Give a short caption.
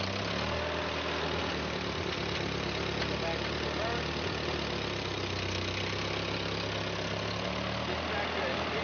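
Ford 8N tractor's four-cylinder flathead engine running while the tractor is driven through reverse and forward gears in a transmission check.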